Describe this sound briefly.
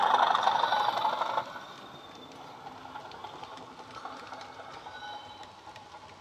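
A class 37 diesel's English Electric engine sound, played by a Bachmann model's DCC sound decoder through its small speaker, running under load as the model goes past.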